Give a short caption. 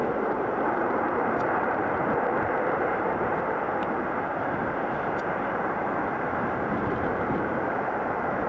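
A jet airliner's engines run loud and steady, heard across the airfield.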